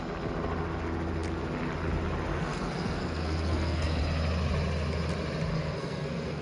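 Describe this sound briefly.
Small helicopter flying low past.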